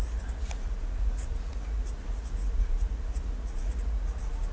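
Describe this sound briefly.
Pen writing on paper: many short scratchy strokes as symbols are written, over a steady low hum.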